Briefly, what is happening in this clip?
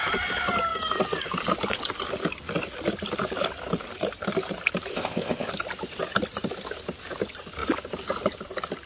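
Carrot juice being stirred with a metal spoon in a plastic basin to dissolve added sugar: a continuous liquid swishing with many small clicks and taps of the spoon.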